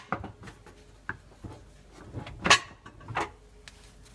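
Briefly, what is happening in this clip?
Crockery, pots and pans clinking and knocking against each other and the wire racks of a fully loaded dishwasher as the load is handled. Scattered single knocks.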